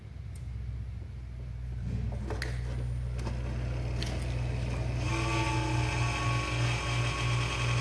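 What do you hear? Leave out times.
Steady low hum of a running computer power supply.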